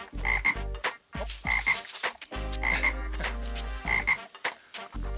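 Frogs croaking in a steady low chorus, with a short high double note repeating about every second. Footsteps crunch over dry leaves and gravel.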